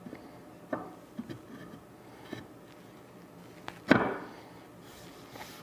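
Wooden pieces knocking on a wooden workbench as a flat panel is handled and pressed into a shallow wooden box: several light taps and clunks, with one sharper, louder knock about three and a half seconds in.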